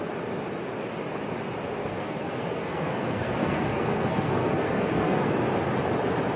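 Sea surf breaking and washing over a pebble-and-boulder shore, a steady rushing that swells a little louder about halfway through.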